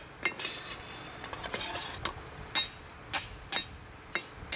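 Hand hammer striking a hot steel plate on a Peter Wright anvil, about two irregular blows a second, several leaving a brief high metallic ring. The smith is hammering a textured bevel along the plate's edges.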